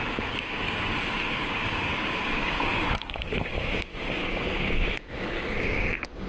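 River water rushing and gurgling, heard through a camera held at and then under the surface. A steady wash of water noise, with brief dropouts and a few sharp knocks from about three seconds in.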